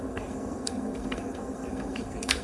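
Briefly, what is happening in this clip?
Typing on an Apple USB keyboard: a run of light, irregular key clicks.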